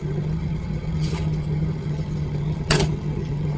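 A steady low hum, with a soft rustle of handling about a second in and a single sharp clack about three seconds in as a small bowl of ketchup is set down on the plate.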